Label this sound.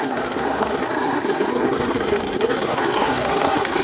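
car exhaust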